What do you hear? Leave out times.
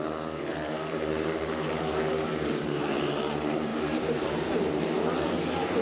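Speedway motorcycles racing round a dirt oval, their single-cylinder engines wailing and repeatedly rising and falling in pitch as they pass, brake into the turns and drive out of them.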